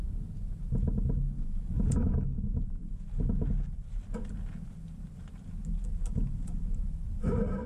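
Low, gusting rumble of wind buffeting the microphone, with a few light metallic clinks as the steel piston and gland parts of a hydraulic cylinder are handled.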